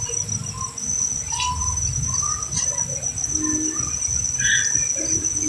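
A steady, high-pitched insect trill, with faint scattered short chirps and a low rumble underneath.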